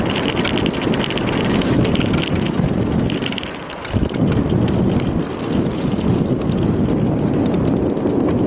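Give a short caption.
Gusting wind noise on a bicycle-mounted camera's microphone, over the rumble of the bike's tyres rolling on the path and road. The noise swells and dips unevenly throughout.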